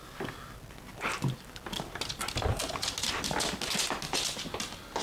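A small dog making a quick, irregular run of clicks and taps close to the microphone, thickest from about a second in until near the end.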